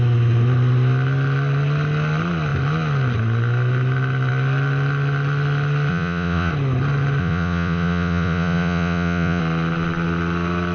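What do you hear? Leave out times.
Mini moto racing motorcycle engine running hard under race load.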